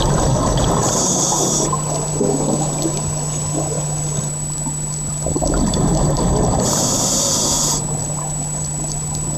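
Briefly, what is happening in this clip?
Scuba diver breathing through a regulator underwater.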